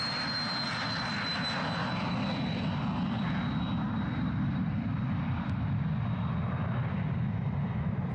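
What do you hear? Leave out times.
Embraer Phenom 100's twin Pratt & Whitney Canada PW617F turbofans at takeoff power: a rushing roar that grows steadily louder as the jet rolls past.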